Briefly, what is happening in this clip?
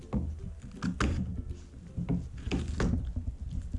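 Kitchen knife cutting a red bell pepper into small pieces on a wooden cutting board: irregular cuts and knocks of the blade against the board, several in quick succession.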